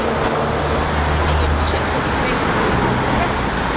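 Road traffic on a busy street: a heavy lorry passing close by with a low, steady engine drone over the general noise of cars and buses, the drone easing off about halfway through.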